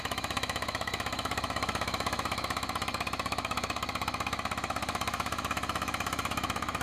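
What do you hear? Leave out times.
Single-cylinder diesel engine of a two-wheel tractor chugging steadily under load as its steel cage wheels churn through a flooded rice paddy.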